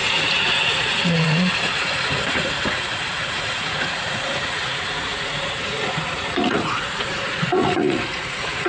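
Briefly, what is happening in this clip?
Squid sizzling steadily in a stainless steel pot, cooking dry with no water added.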